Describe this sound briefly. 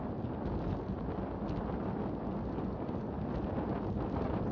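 Wind buffeting the microphone of a Garmin VIRB action camera on a moving bicycle: a steady rushing noise with no breaks.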